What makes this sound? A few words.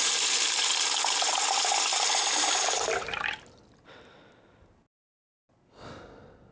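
water tap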